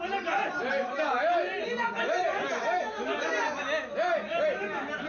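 Many men talking loudly over one another in a crowded room: the overlapping voices of a heated argument.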